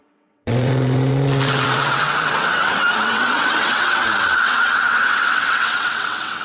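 A car doing a burnout: the engine cuts in suddenly and revs up with a rising note as the rear wheel spins in smoke, and a loud, steady tyre squeal sets in about a second in, fading near the end.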